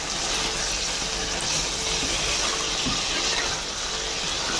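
Collard greens with beef cooking in a pan, giving a steady sizzle, with a few faint clicks from the stirring spoon.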